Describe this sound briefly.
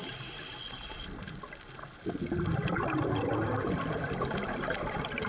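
Muffled underwater gurgling and bubbling of a scuba diver's exhaled air, picked up through a camera housing.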